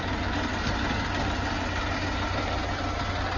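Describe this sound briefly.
Heavy diesel engines of a backhoe loader and tractors running steadily.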